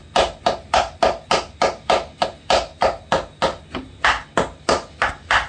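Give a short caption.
A kitchen knife stabbed over and over into a seasoned pork joint in a stainless-steel bowl, punching holes so the jerk seasoning works into the meat.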